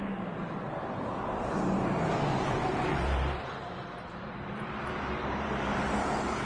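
A motor vehicle driving past, its engine note falling in pitch as it goes by, over a steady rush of road noise. The noise drops off suddenly near the end.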